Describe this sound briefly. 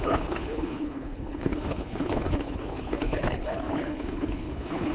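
Mountain bike descending a dirt forest trail: steady rushing wind on the microphone and tyre noise on the dirt, with frequent short rattles and knocks from the bike over bumps and roots.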